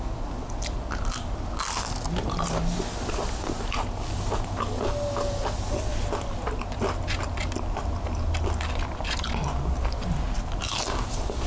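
Close-miked biting and chewing of crispy fried chicken nuggets: scattered small crunches and mouth clicks, with two louder crunching bites, one about one and a half seconds in and one near the end.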